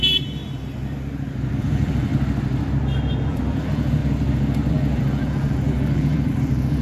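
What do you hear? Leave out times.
Busy city street traffic: a steady low rumble of vehicles with people talking.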